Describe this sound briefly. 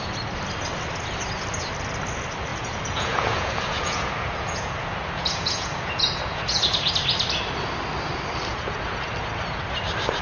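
Woodland ambience with a steady low hiss and birds calling.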